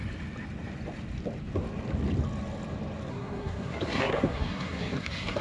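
Open-water ambience around a small fishing boat: a steady low rumble of wind and water, with a few faint ticks and a short louder rush of noise about three and a half seconds in.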